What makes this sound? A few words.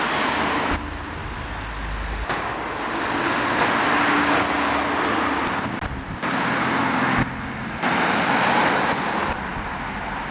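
road traffic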